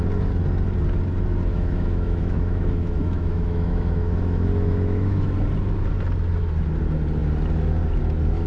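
Zastava Yugo Koral In's small four-cylinder engine running under light load, heard from inside the cabin as a steady low drone whose pitch drifts a little as the car crawls along a grassy track.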